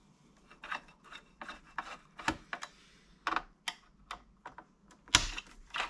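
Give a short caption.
A screwdriver turning screws out of a Dell 7010 desktop's steel case, with scattered sharp clicks, scrapes and rattles of metal parts being handled.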